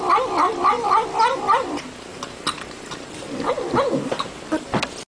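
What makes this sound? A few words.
cat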